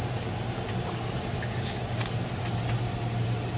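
Steady low hum heard from inside a car's cabin in a touchless conveyor car wash: the car's idling engine together with the wash's machinery. A few faint clicks about one and a half seconds in.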